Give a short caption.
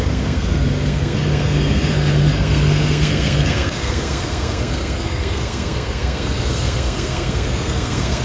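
Chempedak pieces deep-frying in a large wok of oil, the oil bubbling and sizzling steadily over a continuous low rumble.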